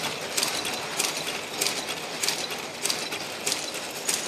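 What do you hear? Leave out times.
Automatic safety-pin making machine running, its wire-forming mechanism clattering in a steady, rapid rhythm of metal clicks as it bends and coils wire into pins.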